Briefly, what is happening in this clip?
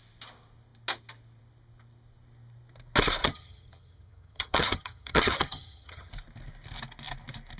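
Airsoft guns firing.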